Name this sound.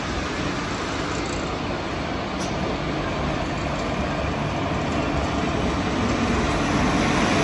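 tram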